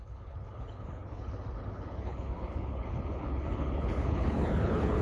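Class 43 HST diesel power cars 43154 and 43155 approaching on the line, engines running, the sound growing steadily louder.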